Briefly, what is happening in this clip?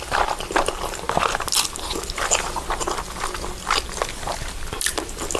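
Close-miked eating sounds: wet slurping and chewing of flat glass noodles and rice cakes in thick jjajang sauce, and biting and chewing napa cabbage kimchi, with many small mouth clicks.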